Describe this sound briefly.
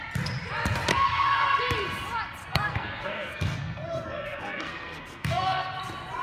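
Volleyballs being set and bouncing on a hard court floor.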